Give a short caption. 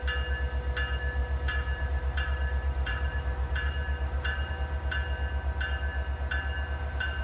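Canadian Pacific diesel locomotive engine running with a deep, steady rumble.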